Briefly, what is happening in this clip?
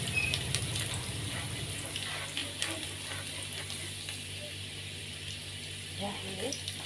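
Minced garlic and chilli sizzling in oil in a non-stick wok, stirred with a spatula, with a few sharp clicks of the spatula against the pan.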